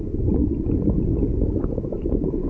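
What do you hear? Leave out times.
Stream water flowing around a small whirlpool.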